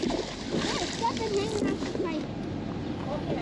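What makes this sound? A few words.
splash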